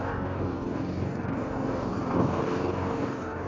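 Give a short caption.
A motor or engine running steadily with a constant low hum.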